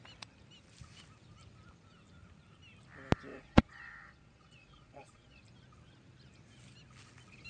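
Birds chirping and calling in the background, with two sharp clicks about half a second apart near the middle.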